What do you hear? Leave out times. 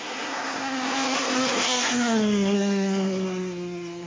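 Peugeot 106 Rally race car's four-cylinder engine revving hard up a hill-climb course, the pitch climbing and dropping again and again with gear changes and corners.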